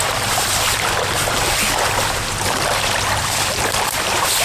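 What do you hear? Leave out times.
Outdoor shoreline ambience: a steady hiss of wind and lapping water with small crackles.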